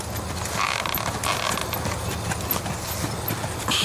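Hoofbeats of a Tennessee Walking Horse walking under a rider, a few uneven beats.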